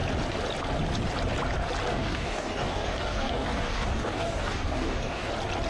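Water swishing and splashing along the hull of a kayak under way, with wind rumbling on the microphone.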